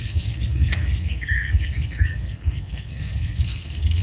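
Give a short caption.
Insects shrilling with one steady, high-pitched tone, with a few short chirps now and then and a low rumble underneath.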